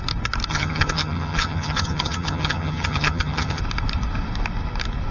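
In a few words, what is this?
rain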